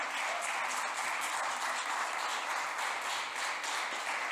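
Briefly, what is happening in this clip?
Audience applauding.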